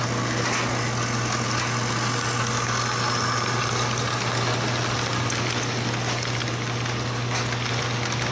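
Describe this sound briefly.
Model train rolling past on its track.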